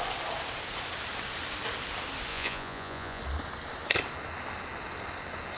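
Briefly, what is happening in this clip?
Steady rain falling on a pond's surface: an even hiss with many scattered drop ticks.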